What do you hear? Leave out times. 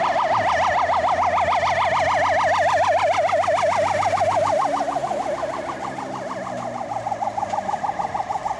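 Fire engines driving past with sirens going: a fast warbling wail, with a truck engine's low hum as one passes close.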